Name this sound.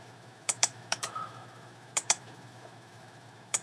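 computer keyboard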